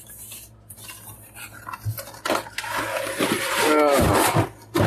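A cardboard toy-box lid being worked off its box: light handling rustle, a click, then a scraping slide that swells with a brief squeal as the lid comes free, and a sharp clack near the end.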